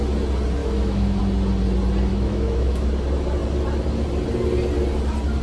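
Orion VII transit bus running, a steady deep rumble with a low hum running through it.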